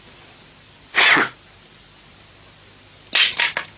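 Short, sharp, breathy bursts from a dubbed kung fu fight soundtrack: one about a second in, then three in quick succession near the end, as the fighters square off.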